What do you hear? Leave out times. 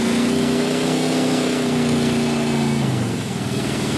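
Mud-bog pickup truck's engine revving hard as it churns through a mud pit.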